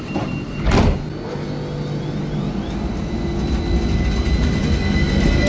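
AnsaldoBreda tram pulling away from the platform, its variable-frequency traction drive whining in several tones, one of which climbs in pitch as it gathers speed, over a low running rumble. A single loud thump comes about half a second in.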